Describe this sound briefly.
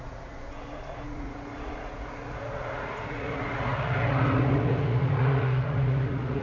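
Diamond DA-42 twin-engine propeller plane climbing out low overhead, its two engines loud and steady.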